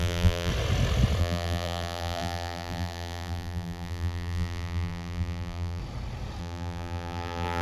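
Agricultural spray drone's rotors humming steadily, growing fainter after the first couple of seconds as it flies away.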